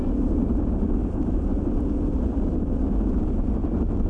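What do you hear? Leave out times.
Harley-Davidson Pan America Special's Revolution Max 1250 V-twin running at a steady highway cruise, with wind and road rush on the bike-mounted camera.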